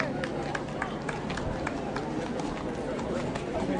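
A carriage horse's hooves clip-clopping on the road at a walk, about three to four strikes a second, clearest in the first two seconds and then fading as it moves off, with onlookers talking around it.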